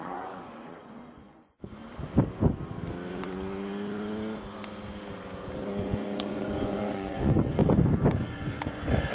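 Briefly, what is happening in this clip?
Yamaha YZ125-topped 125 cc two-stroke dirt-bike engine on an RD125 expansion chamber, revving, its pitch rising and falling as the throttle is worked.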